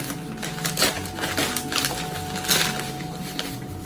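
Newspaper wrapping crinkling and rustling as it is pulled open by hand, an uneven run of crackles with a couple of louder crunches.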